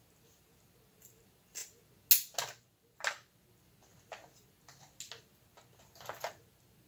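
Seafood shells being cracked and pried apart by hand: a scattered run of short, sharp clicks and cracks, the loudest about two seconds in.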